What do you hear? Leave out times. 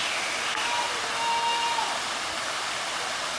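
Steady rush of water pouring into a pool.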